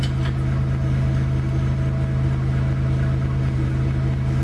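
Forklift engine idling steadily as a low, even hum. A few light clicks come just after the start.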